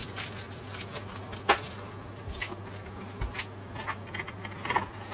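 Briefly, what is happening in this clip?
Paper and plastic Blu-ray packaging being handled by gloved hands: a leaflet, sticker sheet and disc case rustle, slide and tap with many small clicks, over a steady low hum.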